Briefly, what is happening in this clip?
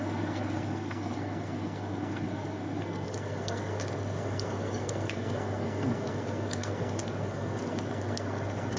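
Vegetarian nems (spring rolls) deep-frying in hot oil in a pan: steady sizzling and bubbling.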